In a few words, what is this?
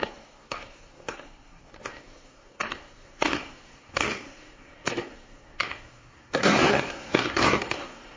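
firework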